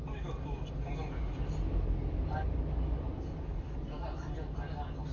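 A small truck's engine idling steadily, heard from inside the cab while the truck sits in stopped traffic, with faint broadcast voices over it.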